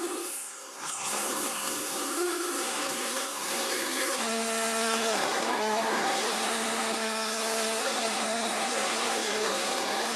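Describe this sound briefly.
String trimmer revving up and down as it cuts grass.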